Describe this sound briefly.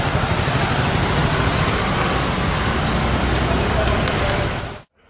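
A departing diesel-hauled express train rolling away down the track: a steady rumble of coaches on the rails with the low throb of its twin Alco WDM-3D diesel locomotives at the head.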